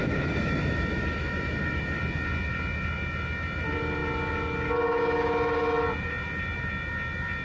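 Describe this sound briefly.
Amtrak locomotive horn sounding the grade-crossing signal, long, long, short, long, as the Sunset Limited heads off toward the next crossing.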